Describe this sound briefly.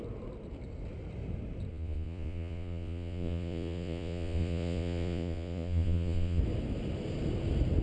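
Wind buffeting the microphone of a cyclist's camera as the bicycle rides along a city bike lane.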